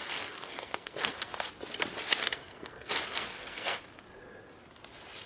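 Footsteps through dry fallen leaf litter: a few uneven steps, each a rustle with sharp crackles.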